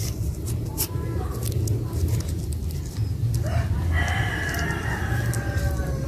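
A rooster crows once, a long, slightly falling call starting about three and a half seconds in and lasting about two and a half seconds. Light clicks and crinkles of thin plastic being handled and a steady low rumble run underneath.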